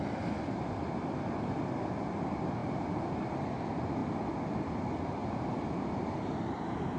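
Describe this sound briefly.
Steady rushing of river water spilling over a low weir, mixed with wind buffeting the microphone.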